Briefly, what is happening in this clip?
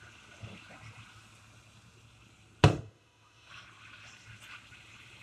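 Chicken pieces sizzling in oil in a frying pan, with scrapes and taps of a slotted spatula as they are turned.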